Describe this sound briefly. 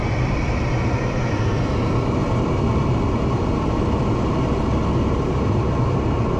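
Pilatus PC-24's twin Williams FJ44 turbofan engines running at taxi power, heard from inside the cockpit: a steady rumble under several steady tones.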